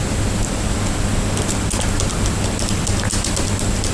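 Computer keyboard being typed on: irregular keystroke clicks, a few at first, then quicker runs from about two seconds in.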